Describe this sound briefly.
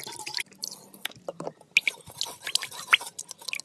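Clear glitter slime squeezed, poked and folded by hand, giving a dense run of sticky clicks and small pops.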